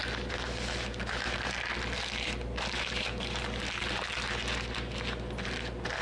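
Parchment paper crinkling in irregular rustles as hands twist and fold its ends around a rolled log of dough.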